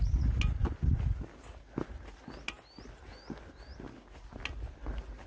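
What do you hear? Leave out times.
Footsteps on a stony dirt trail during a steady uphill walk.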